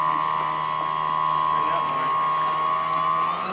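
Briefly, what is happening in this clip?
Radio-controlled model airplane's motor running at a steady pitch.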